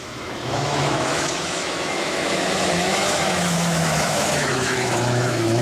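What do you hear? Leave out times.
Volkswagen Golf Mk4 rally car driven hard on a gravel stage, its engine note rising as it approaches and passes close by.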